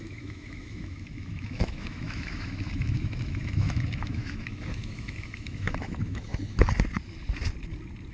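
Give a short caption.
Scuba diver breathing through a regulator underwater, heard through the camera housing.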